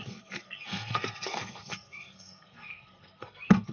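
Irregular clicks, scrapes and knocks of a screwdriver and hands working inside an amplifier cabinet, with a sharper knock near the end.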